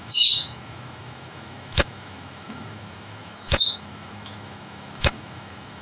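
Computer mouse clicking: four sharp, faint clicks spaced a second or more apart, with a few softer ticks between. A brief high chirp sounds about half a second in.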